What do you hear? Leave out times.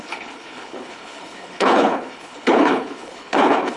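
A heavy blade chopping through a mutton carcass's rib cage on a corrugated sheet: five sharp chops.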